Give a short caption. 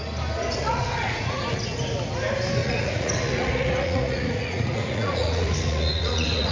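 Basketball being dribbled on a hardwood gym floor.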